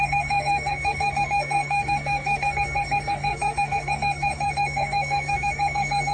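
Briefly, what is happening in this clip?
Weather alert radio sounding its alarm for a severe thunderstorm warning.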